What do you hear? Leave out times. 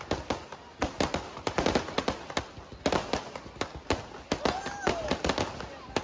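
Fireworks going off: a dense, irregular run of sharp bangs and crackles with no let-up.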